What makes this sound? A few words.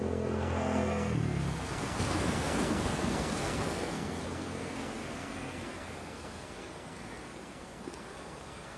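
ocean waves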